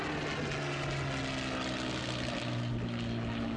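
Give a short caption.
Propeller aircraft in flight, a Supermarine Spitfire's V12 piston engine droning steadily.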